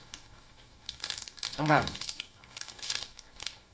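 Foil snack-bar wrapper crinkling in a hand, in scattered short crackles.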